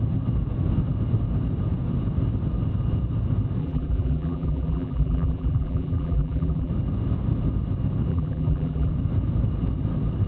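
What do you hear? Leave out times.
Steady loud rumble inside the cabin of the Shanghai Maglev train cruising at its top speed of about 431 km/h, with a faint steady whine over it.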